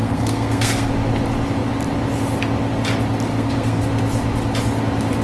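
Duct tape and a paper envelope crinkling and rustling in short scattered bursts as the tape is folded over and pressed down by hand, over a steady low hum.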